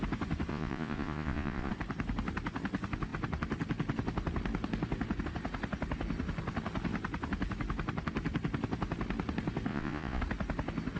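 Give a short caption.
Drone in flight: a steady, low fluttering rush of rotors and airflow that holds unchanged throughout.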